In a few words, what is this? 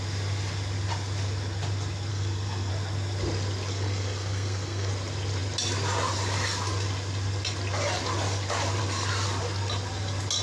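spoon in pot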